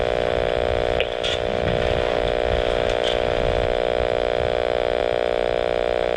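A steady hum of several even tones, with one sharp click about half a second in.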